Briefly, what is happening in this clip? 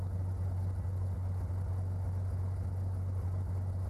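A loud, steady low engine drone that holds the same pitch and level throughout.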